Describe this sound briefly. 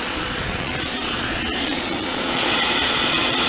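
Quick 861DW hot air rework station blowing a steady hiss of hot air onto a surface-mount capacitor to melt its solder for removal.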